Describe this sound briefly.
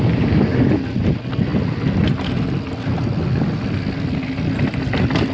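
Wind rushing over a chest-mounted action camera as a Specialized Enduro 29er mountain bike rolls down a dirt and rock trail. The tyres rumble over the ground, with scattered clicks and clatters from the bike over bumps.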